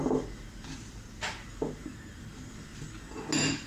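Metal fork clinking against a ceramic salad bowl: a clink right at the start, a couple of faint taps, then a sharper, ringing clink about three and a half seconds in as the fork is set down in the bowl.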